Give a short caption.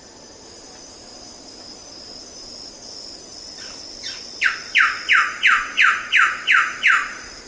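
Wilson's bird-of-paradise calling.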